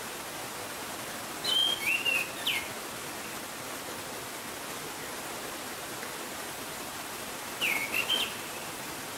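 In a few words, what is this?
thrush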